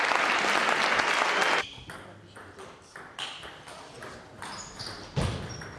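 A loud burst of clapping and cheering that cuts off abruptly about one and a half seconds in, then a table tennis rally: the ball clicking sharply off bats and table at an irregular pace, with a low thud of a stamping foot near the end.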